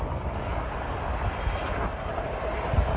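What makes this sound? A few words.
airplane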